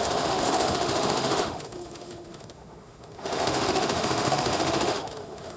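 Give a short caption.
Electric sewing machine stitching fabric.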